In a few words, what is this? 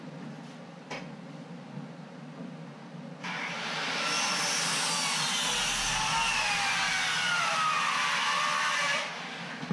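power saw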